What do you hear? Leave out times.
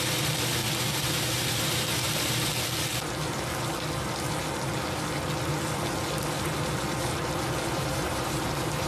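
Vegetables and noodles sizzling as they stir-fry in a frying pan, stirred with a spatula, over a steady low hum.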